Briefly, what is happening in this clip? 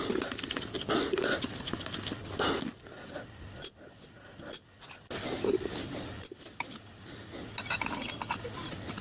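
Small steel parts of a miniature steam locomotive's smokebox door being handled and fitted by hand on a workbench: irregular light clicks, knocks and scrapes, many of them, with no steady rhythm.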